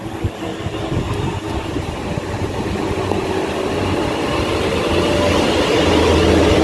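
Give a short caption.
A train approaching: its running noise and a steady low hum grow steadily louder.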